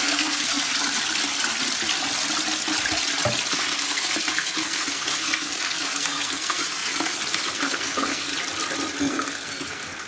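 Armitage Shanks Kensington toilet flushing: water rushing and swirling round the pan, with a steady hum under it. The rush eases off near the end as the flush runs down.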